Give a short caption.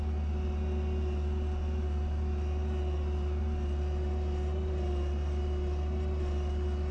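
Engine of a sidewalk snow-clearing machine running steadily, heard from inside its cab: a constant low drone with a steady tone above it.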